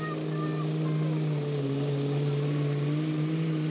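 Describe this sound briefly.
Diesel engine of a sport-class pulling tractor running hard under load as it drags the weight sled.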